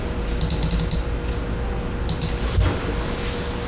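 Computer keyboard keys clicking in a quick run of about half a dozen keystrokes, with two more a little later. A single low thump near the end is the loudest sound.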